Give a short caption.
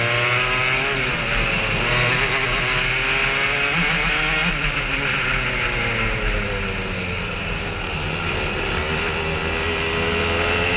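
Racing kart engines heard from on board: the kart's own engine revs up on the straights and drops off into the corners, again and again, with the engines of the karts running close around it crossing its note.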